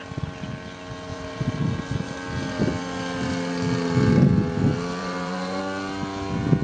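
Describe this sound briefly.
Zenoah G-45 two-stroke gas engine of a large-scale R/C biplane running in flight as the plane passes.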